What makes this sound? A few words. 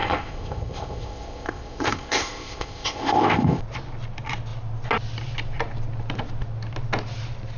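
joiner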